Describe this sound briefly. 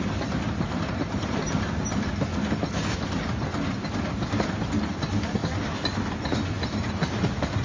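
Corrugated-box folder gluer running, printer-box blanks feeding through its folding and gluing sections: a steady mechanical rumble with rapid clicks and clatter.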